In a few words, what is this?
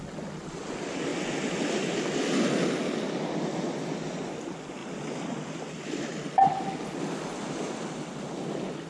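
waves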